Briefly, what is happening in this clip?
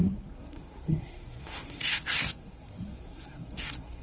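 A paperback book being handled: fingers rubbing and shifting on the paper pages.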